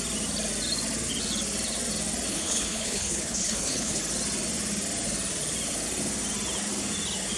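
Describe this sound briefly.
Outdoor ambience.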